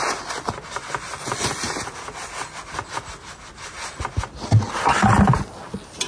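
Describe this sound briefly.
Wax sand pouring from a plastic bucket onto a freshly bedded trap, a soft steady rustling hiss.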